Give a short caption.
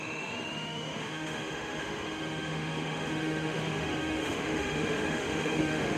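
KTM ETS electric train pulling out and accelerating past the platform.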